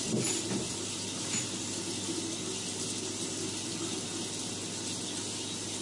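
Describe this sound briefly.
A steady hiss underneath, with a handful of short knocks and thumps from cats scrambling in a bathtub.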